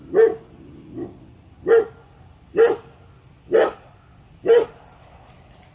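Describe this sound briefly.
A dog barking repeatedly.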